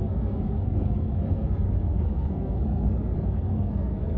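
Steady low road rumble of a car driving at speed, tyre and engine noise heard from inside the vehicle.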